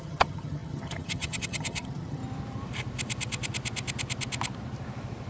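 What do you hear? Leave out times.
Four-wheeler (ATV) engine idling with a steady low hum.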